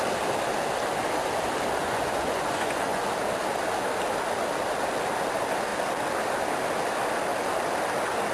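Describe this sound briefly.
River water rushing over rocks and rapids, a steady, even rush of water.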